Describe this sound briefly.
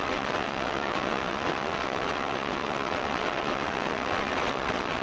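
Mountain-stream waterfall cascading over rock ledges into a pool: a steady, even rush of falling water.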